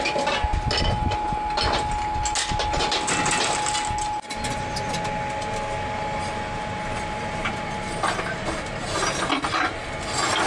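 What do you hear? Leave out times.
Chunks of scrap metal castings clanking into a steel skip bucket as they are tossed in by hand: a quick run of sharp clinks and knocks. Further knocks follow.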